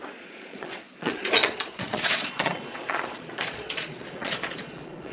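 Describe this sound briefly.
Footsteps.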